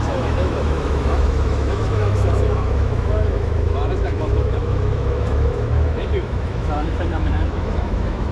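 City street ambience: voices of passers-by talking over a steady low rumble of road traffic.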